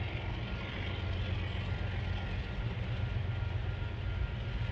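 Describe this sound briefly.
KiwiRail DX-class diesel-electric locomotives hauling a heavy freight train, their engines working hard in a high notch with a deep, steady rumble that grows louder as they approach.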